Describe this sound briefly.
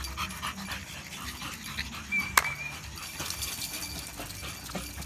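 A dog panting in quick, uneven breaths.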